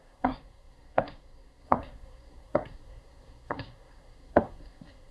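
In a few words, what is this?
footsteps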